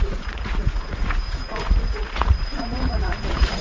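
Irregular footsteps of hikers walking on a trail, with people talking faintly and indistinctly in the background.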